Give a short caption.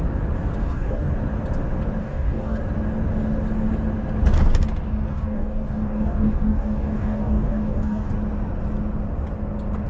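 Volvo FH 460 truck's diesel engine and road noise heard inside the cab, running steadily as the truck slows on a winding road.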